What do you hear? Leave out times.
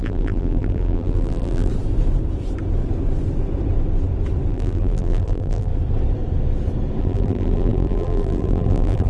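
Engine and road noise inside the cab of a moving Fiat Ducato van, heard as a steady rumble.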